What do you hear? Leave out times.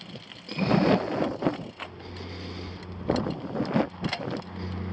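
Wind rush and road noise from a mountain bike descending a paved highway at speed, with frequent knocks and rattles from the mouth-held camera.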